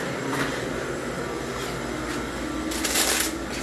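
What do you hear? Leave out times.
Rustling and rubbing from a phone being handled and carried, over a steady low hum.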